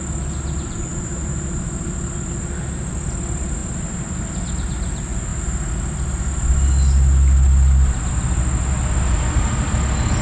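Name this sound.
water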